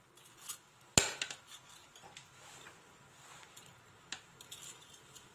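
Kitchen utensils clicking and knocking on a hard surface, most likely the metal hand lemon squeezer against the plastic chopper bowl: one sharp knock just over a second in, then a few lighter clicks near the end.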